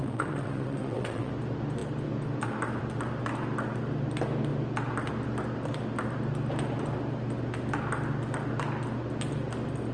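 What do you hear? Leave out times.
Table tennis rally.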